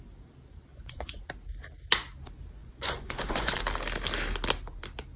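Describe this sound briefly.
Plastic film around a biscuit tray crinkling as the tray is handled out of its cardboard box, with scattered sharp clicks and taps.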